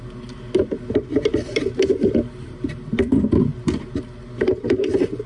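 Irregular knocks, taps and rattles of a small cologne bottle and its box being handled and set down close to the microphone, starting about half a second in, over a steady low hum.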